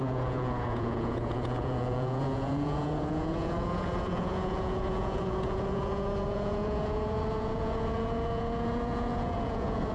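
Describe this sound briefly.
Two-stroke racing kart engine heard onboard at full race pace.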